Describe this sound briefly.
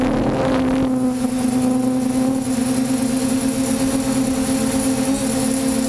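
DJI F550 Flame Wheel hexacopter's six electric motors and propellers in flight, heard from the camera on the airframe.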